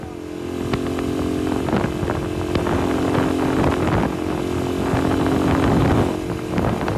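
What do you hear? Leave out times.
Motorcycle engine running at a steady speed while riding, with wind buffeting the microphone.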